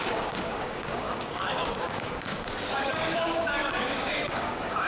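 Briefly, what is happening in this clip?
Basketballs bouncing on a hard court, many separate bounces from several balls at once, with players' voices chattering and calling out.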